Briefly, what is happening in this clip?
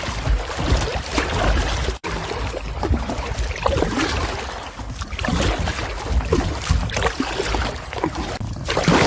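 Water splashing and slapping against an inflatable kayak's hull as it runs through choppy water, with a low wind rumble on the microphone.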